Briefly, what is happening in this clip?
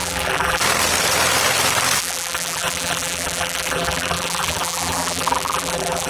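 Diesel engine of a tracked forestry mulcher running steadily.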